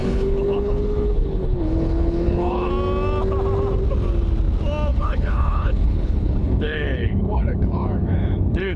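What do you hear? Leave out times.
Supercharged 6.2-litre V8 of a 1,000 hp Hennessey Exorcist Camaro ZL1 1LE, with headers and straight-pipe exhaust, at full throttle from inside the cabin.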